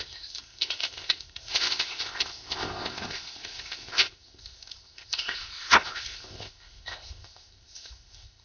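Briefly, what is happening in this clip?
Rustling and crinkling of paper as a photobook is handled, its cover opened and its glossy pages turned, with scattered small clicks and rustles.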